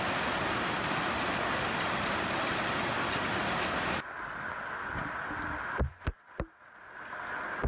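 Heavy rain hissing steadily on tiled and corrugated metal roofs. About three and a half seconds in it drops abruptly to quieter rain, broken near the end by a few sharp knocks.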